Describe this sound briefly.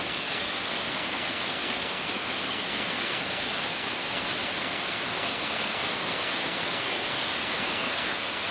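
Steady rushing of the Trümmelbach Falls, a glacier-fed waterfall pouring through a narrow rock gorge.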